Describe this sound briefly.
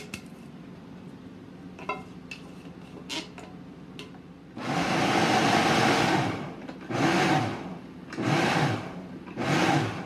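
Electric food processor chopping tomatoes into a parsley and garlic mixture.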